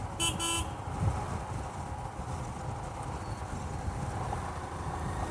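A short vehicle horn honk about half a second in, over a steady rush of wind and the low rumble of the motorcycle ridden, picked up by a helmet-mounted microphone. The wind blast on the mic is heavy.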